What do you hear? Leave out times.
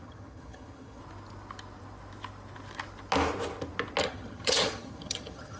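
Light handling clicks of fishing line and a hand-held scale.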